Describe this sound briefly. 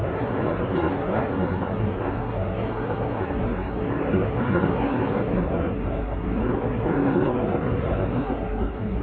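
Caio Mondego LA bodied Volvo B9 Salf articulated bus heard from inside the passenger cabin while driving: steady diesel engine and road rumble with rattling of the body and fittings.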